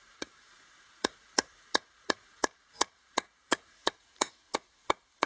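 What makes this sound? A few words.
wood chopping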